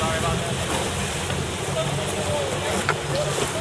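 Wind buffeting the microphone over rushing water on a moving boat, with faint voices calling out three times.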